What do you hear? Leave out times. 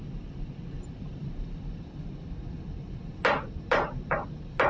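Kitchen knife chopping garlic cloves by hand on a cutting board.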